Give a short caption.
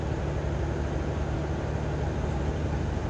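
Road and engine noise inside a vehicle's cabin while it drives at highway speed: a steady low rumble with tyre hiss.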